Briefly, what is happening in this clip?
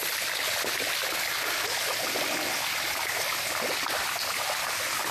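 Light rain falling.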